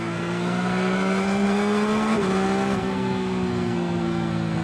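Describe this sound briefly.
2021 Yamaha MT-09's 890 cc CP3 inline-three engine under riding load: the pitch climbs as it accelerates, drops suddenly at each gear change, and climbs again over and over.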